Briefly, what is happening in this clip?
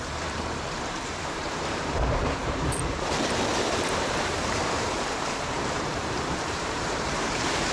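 Small sea waves washing and splashing against a concrete breakwater wall, with wind buffeting the microphone.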